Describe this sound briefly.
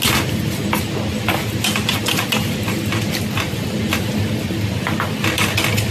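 Wooden spatula stirring broccoli in a metal pan, making irregular clicks and light scrapes against the pan in bunches, over a steady low hum.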